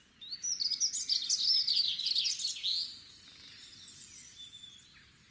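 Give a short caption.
Songbirds singing over a faint steady outdoor hiss.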